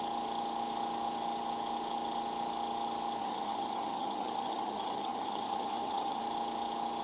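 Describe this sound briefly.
Small electric air compressor running steadily, a constant motor hum with a hiss over it, as it supplies the air pressure that pushes the urethane into the mold.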